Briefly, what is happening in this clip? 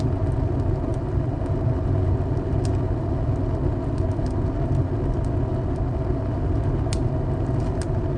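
Wood fire burning in a tile stove: a steady low rumble with scattered sharp crackles and pops.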